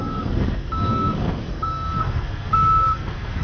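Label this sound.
reversing alarm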